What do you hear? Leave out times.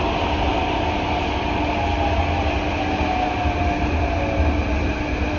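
Inside a T251 metro train running towards a station: a steady rumble of wheels and running gear, with a faint traction-motor whine that slowly falls in pitch as the train slows.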